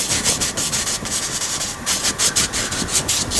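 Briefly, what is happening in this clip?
A paintbrush scrubbing oil paint onto canvas in quick back-and-forth strokes, a steady dry rubbing.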